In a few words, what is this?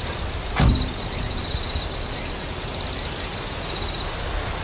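folding table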